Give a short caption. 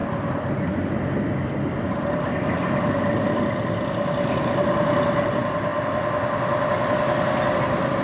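A Freightliner Cascadia semi tractor's diesel engine running at low speed as it turns and pulls closer, with a steady whine over the engine.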